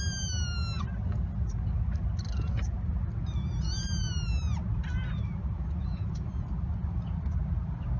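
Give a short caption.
Four-week-old kittens mewing repeatedly, in short high-pitched cries that rise and fall.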